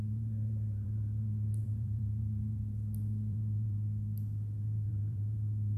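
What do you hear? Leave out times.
A steady low-pitched drone with a fainter tone about an octave above it, unchanging throughout.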